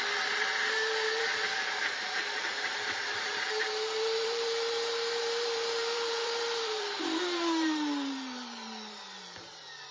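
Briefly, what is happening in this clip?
NutriBullet Rx blender motor spinning up and running steadily, blending green peas and carrots.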